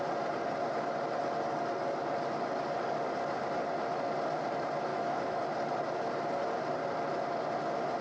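Milling machine spindle running steadily while a drill bit bores out a broken exhaust manifold bolt in a cast-iron Ford 460 big-block cylinder head. It makes an even machine whine under a steady cutting noise.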